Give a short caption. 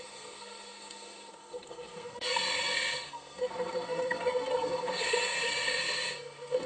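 Scuba diver breathing through a regulator underwater.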